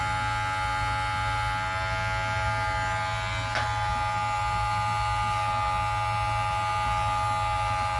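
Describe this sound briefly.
Electric hair clipper running steadily, buzzing as it cuts short hair in a taper.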